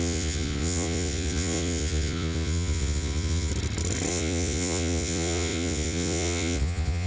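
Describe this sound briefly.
Ducati Scrambler 800's air-cooled L-twin running through a GPR Furore Nero silencer, revved over and over with throttle blips.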